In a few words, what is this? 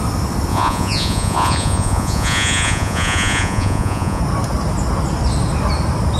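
crow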